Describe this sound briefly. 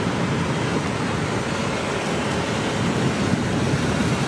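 Steady road and tyre noise of a car driving along a city street, with light traffic.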